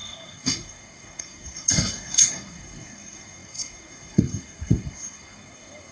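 Small handling sounds of sewing and trimming a satin ribbon bow: several sharp clicks of scissors and needle work, the loudest about two seconds in, as scissors snip the sewing thread. Two dull knocks follow about four and four and a half seconds in.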